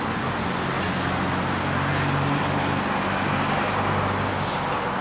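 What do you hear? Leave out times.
Steady street traffic noise.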